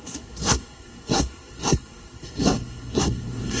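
Fine-tip pen scratching short strokes across paper as gill lines are drawn, faint, about two strokes a second.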